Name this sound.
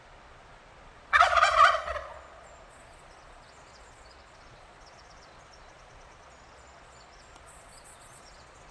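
turkey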